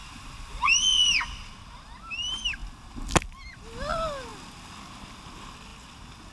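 A child's high-pitched screams, rising and falling, as an inner tube rushes down an enclosed water slide over steady rushing water. A sharp knock about three seconds in as the tube shoots out into the splash pool, then a couple of lower calls.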